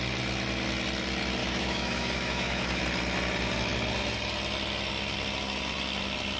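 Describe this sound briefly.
Diesel engines of a Swaraj 855 XM and an old Eicher 5660 tractor running hard under full load in a tug-of-war.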